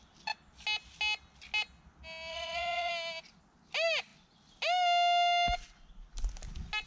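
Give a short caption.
Fisher F22 metal detector giving target tones: a quick run of short beeps, a wavering tone, a rising-and-falling chirp.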